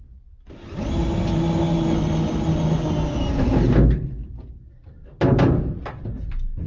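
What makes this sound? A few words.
cordless drill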